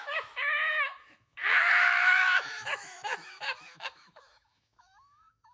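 A woman shrieking with laughter: two long, loud cries, then shorter bursts of laughter that die away.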